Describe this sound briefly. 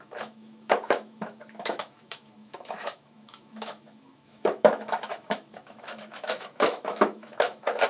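Glass nail polish bottles clinking and clattering against one another as a hand rummages through a full container: an irregular run of sharp clicks.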